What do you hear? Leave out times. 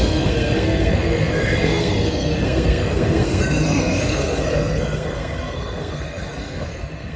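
Double-stack intermodal freight train's well cars rolling past on steel rails.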